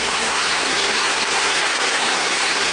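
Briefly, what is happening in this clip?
Mountain stream rushing over rocks.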